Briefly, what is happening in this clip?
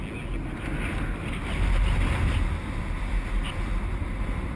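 Airflow buffeting a GoPro HD Hero 960 camera in flight under a paraglider.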